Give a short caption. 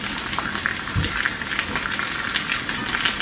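Slices of Korean zucchini (aehobak) frying in oil in a pan.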